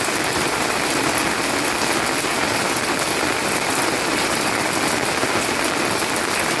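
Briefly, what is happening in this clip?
Steady monsoon-season rain falling on leafy plants: a dense, even patter of raindrops on wet leaves that does not let up.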